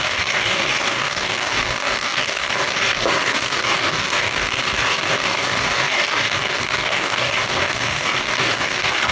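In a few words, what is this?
frying food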